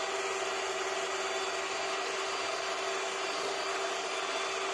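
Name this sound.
hand mixer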